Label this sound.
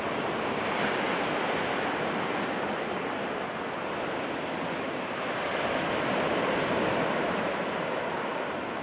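waves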